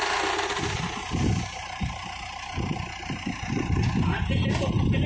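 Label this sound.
backhoe loader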